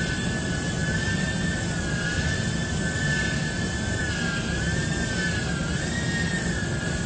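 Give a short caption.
JJRC H36 mini quadcopter's four small coreless motors and propellers whining in flight.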